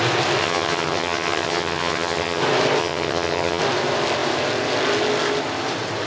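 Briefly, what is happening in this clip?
A pack of IMCA Sport Mod dirt-track race cars at racing speed, their V8 engines blending into a steady drone that swells slightly and eases as the cars come round.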